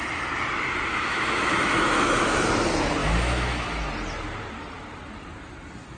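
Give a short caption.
A car passing by on the road.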